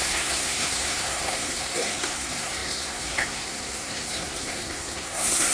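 Green chillies, mustard seeds, fennel and asafoetida frying in hot oil in a steel kadai: a steady sizzling hiss that grows louder near the end.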